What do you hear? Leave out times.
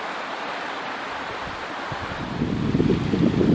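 Wind buffeting the microphone outdoors.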